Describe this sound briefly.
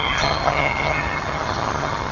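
Woodland ambience.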